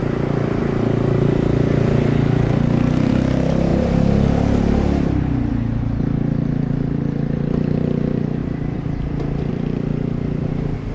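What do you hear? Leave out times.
Electric train running past on the tracks.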